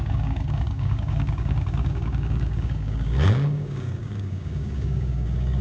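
Exhaust of a freshly rebuilt 1989 Ford Mustang 5.0 V8, fitted with a Comp Cams XE270HR-12 camshaft, idling through its dual tailpipes. The throttle is blipped twice, about three and a half seconds in and again near the end, with the engine note rising and falling back each time.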